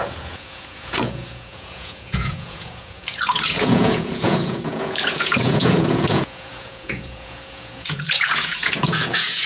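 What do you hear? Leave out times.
Hand abrading of a steel knife blade: stretches of rasping, rubbing strokes with scattered knocks and handling clicks between them.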